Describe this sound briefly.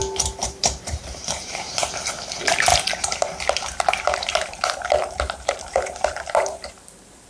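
Silicone-coated balloon whisk beating eggs and sugar in a glass bowl.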